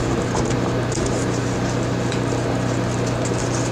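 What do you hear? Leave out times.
2023 Bowman Draft baseball cards being handled and flipped through by hand: soft, scattered clicks and rustles of card stock over a steady low hum.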